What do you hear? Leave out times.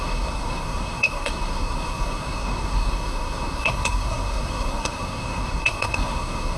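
KD900 remote key programmer's keypad beeping as its buttons are pressed: short high beeps with clicks, mostly in quick pairs.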